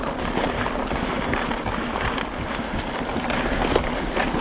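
Mountain bike rolling along a gravel track: steady crunch of the tyres on gravel with many small clicks and rattles from the bike.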